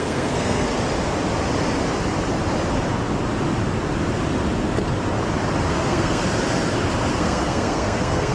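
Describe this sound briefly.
A river in flood, high and muddy, rushing through white-water rapids: a steady, unbroken rush of water.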